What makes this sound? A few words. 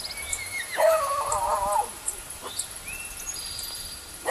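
animal call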